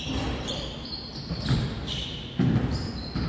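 Basketball game play on a gym court: a basketball bouncing a few times, with repeated short, high-pitched squeaks typical of sneakers on the floor.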